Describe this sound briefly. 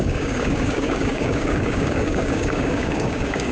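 Giant Trance E+ Pro 2 electric mountain bike riding a dirt trail: a steady rush of tyre, rattle and wind noise.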